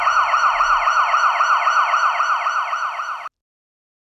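Emergency-vehicle siren in its fast yelp mode: a rapidly repeating rising sweep, several a second, loud and steady. It cuts off suddenly about three and a half seconds in.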